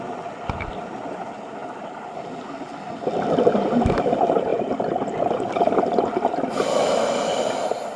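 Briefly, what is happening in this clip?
Scuba diver breathing through a regulator underwater.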